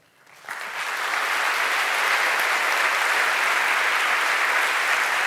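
Audience applauding, starting about half a second in after a brief hush and then holding steady.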